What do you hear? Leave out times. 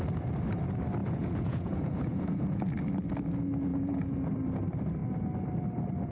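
Dualtron Thunder electric scooter ridden on a dirt path: wind rushing over the handlebar microphone and tyre rumble, with the hub motors' whine gliding up and down as the rider speeds up and eases off.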